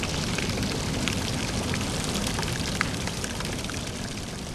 Maribor, Slovenija - Small pond in the middle of industry
Exploration of an almost abandoned industrial site - coming across a small pond with a fountain in the middle. Beautifully different and braking apart the other industrial noises.
Maribor, Slovenia, June 2012